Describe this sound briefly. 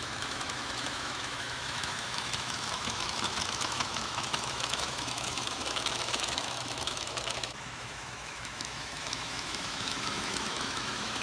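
HO scale model train running along its track: a steady electric-motor whir with fine, rapid clicking of the wheels over the rail joints.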